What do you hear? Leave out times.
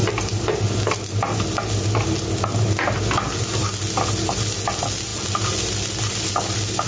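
Ginger and garlic sizzling in olive oil in a nonstick frying pan, with a wooden spoon stirring and scraping against the pan in quick, repeated clicks.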